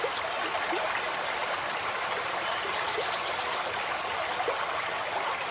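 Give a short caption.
Shallow brook flowing over a gravel riffle: a steady, even rush of running water.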